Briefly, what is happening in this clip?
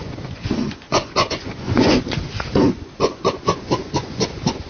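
Large tailor's shears cutting through fabric.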